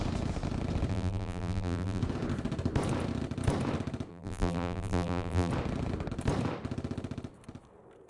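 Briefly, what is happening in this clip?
Heavy battle gunfire.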